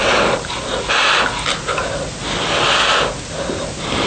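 A person blowing on hot king crab meat to cool it before biting: three puffs of breath, the last the longest.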